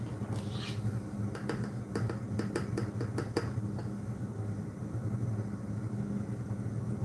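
A small chemist's spoon scooping powdered dye from a jar: a run of light clicks and taps for about two seconds, over a steady low hum.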